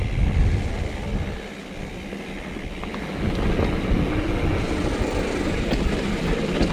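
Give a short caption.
Mountain bike riding down a rough dirt trail: wind buffeting the microphone over the noise of the tyres on dirt and the bike rattling over bumps.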